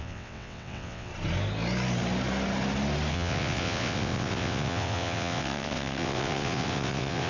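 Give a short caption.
UAZ off-roader on 37-inch Bogger mud tyres revving hard, the engine pitch rising and falling again and again as the wheels spin and throw mud.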